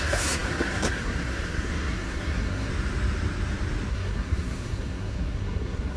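U-Bahn train standing at an underground platform: a steady low rumble and hiss, with a few sharp knocks in the first second.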